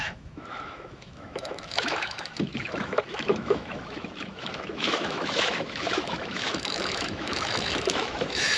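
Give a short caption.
Water splashing and sloshing against a kayak hull.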